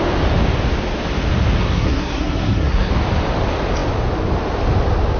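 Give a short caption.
Wind buffeting the camera's microphone in gusts, over the steady wash of surf breaking on the beach.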